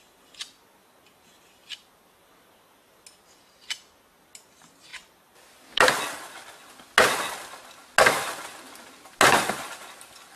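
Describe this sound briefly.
Machete chopping into a stalk of iron bamboo: a few faint ticks.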